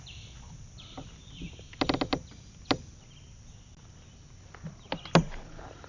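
Light clicks and knocks of fishing gear being handled in a kayak: a quick run of clicks about two seconds in and a sharper knock about five and a half seconds in, over a steady high-pitched hiss.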